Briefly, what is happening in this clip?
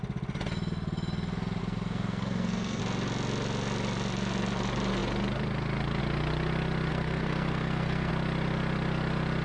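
Woodland Mills HM130 bandsaw mill's gasoline engine running steadily.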